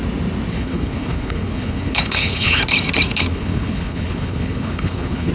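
Steady low room hum, with a brief rustle and a few clicks about one and a half to three seconds in.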